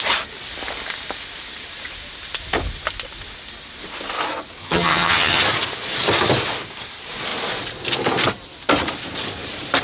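Heavy steel clambake trays being spun and slid over the fire pit: metal scraping and several knocks. About four and a half seconds in comes a sudden rush of noise lasting a couple of seconds, as steam pours off the seaweed-covered tray.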